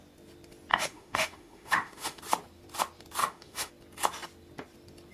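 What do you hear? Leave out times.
Chef's knife slicing shallots thinly on a bamboo cutting board.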